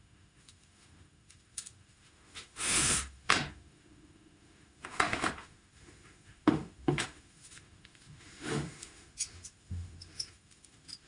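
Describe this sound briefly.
Scattered metallic clicks and knocks from handling a rusty steel hand vise and hand tools.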